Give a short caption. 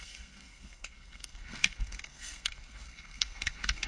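Hockey skates scraping and carving on rough outdoor lake ice, with a run of sharp clicks of sticks and puck.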